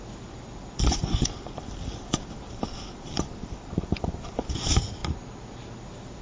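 Handling noise close to the microphone: a scatter of short clicks, taps and rustles, the sharpest a single crack about two and a half seconds in, with little between them after about five seconds.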